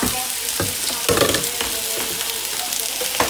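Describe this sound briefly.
Oil sizzling steadily in a frying pan, broken by a few sharp knocks.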